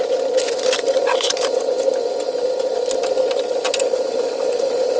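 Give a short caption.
Oil sizzling steadily in a frying pan on a gas burner.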